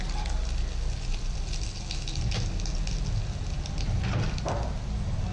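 Cashews and dal frying in hot oil in a pan, sizzling over a steady low hum, with a utensil knocking and scraping against the pan a few times, loudest about four seconds in.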